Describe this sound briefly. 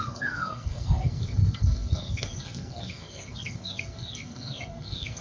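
Birds calling.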